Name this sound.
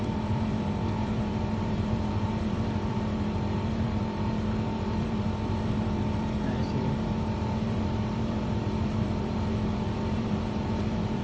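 machine hum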